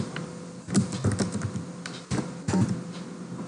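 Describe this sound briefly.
Computer keyboard keystrokes and mouse clicks, irregular and scattered, typing a file name and clicking through a dialog, over a steady low hum.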